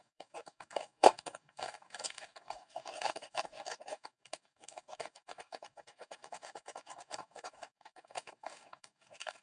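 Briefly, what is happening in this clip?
Snap-off utility knife cutting through a cardboard box: an irregular run of small scratchy clicks and scraping strokes as the blade saws along the line.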